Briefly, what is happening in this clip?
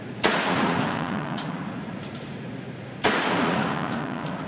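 SAIGA 12-gauge semi-automatic shotgun firing 2¾-inch slugs.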